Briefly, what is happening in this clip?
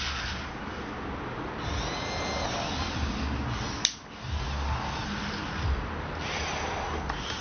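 Small geared electric motors of a homemade RC rover whining in repeated short bursts as it drives and stops, one burst a clear steady whine.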